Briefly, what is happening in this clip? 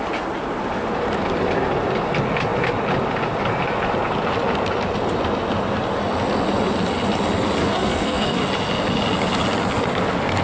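Hornby Terrier OO gauge model locomotives running on model railway track with their coaches: a steady whirr of motor and wheels, with scattered clicks over the rail joints.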